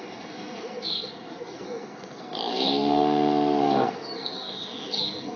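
A cow moos once, a single drawn-out moo lasting about a second and a half, starting a little before the middle. Short high bird chirps repeat every second or two.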